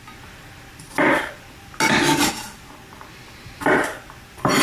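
Kitchen knife cutting garlic into chunks: four separate knocks as the blade comes down.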